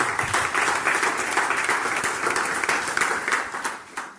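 Audience applauding at the close of a lecture: many hands clapping together, tapering off near the end.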